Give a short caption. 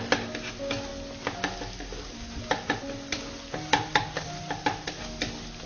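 Wooden spatula scraping and tapping against a nonstick wok, stirring egg scrambled with chopped vegetables as they fry with a light sizzle.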